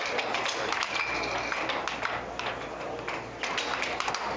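Air hockey puck and mallets clacking: a rapid, irregular run of sharp plastic hits as the puck strikes the mallets and the table's rails, over a steady low hum.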